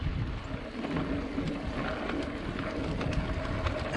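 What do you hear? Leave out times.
Mountain bike ridden along a dirt trail: wind buffeting the microphone over the rumble of the tyres, with frequent rattles and knocks as the bike goes over bumps.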